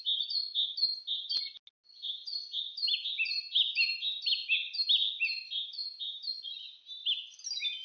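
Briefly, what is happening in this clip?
Birds chirping.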